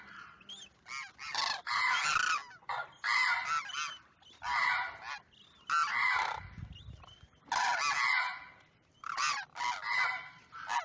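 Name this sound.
crane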